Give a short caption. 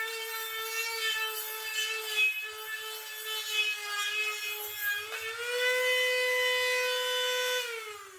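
Dremel rotary tool with a flap wheel spinning up and running at a steady high whine, sagging slightly in pitch under load as it sands powder coat out of an A-arm's ball-joint bore so the ball joint will press in more easily.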